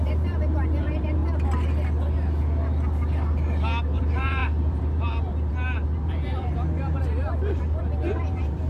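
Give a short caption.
Large mobile diesel generator running steadily with a constant deep hum, with people's voices over it.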